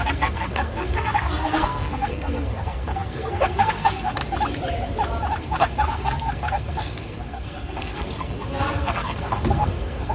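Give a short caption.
Guinea pigs moving about close to the microphone.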